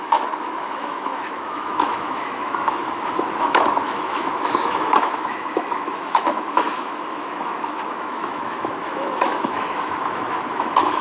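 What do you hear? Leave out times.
Tennis rally.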